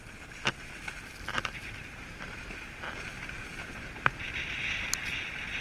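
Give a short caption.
Skis or snowboard sliding over packed snow.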